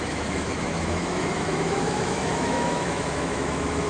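Steady city traffic noise: a low rumble of passing vehicles, with a faint thin whine for a second or two in the middle.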